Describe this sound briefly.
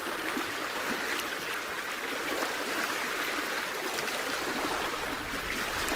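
Sea water lapping and washing around the pier's pilings.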